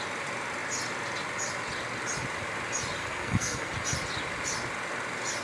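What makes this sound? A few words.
birds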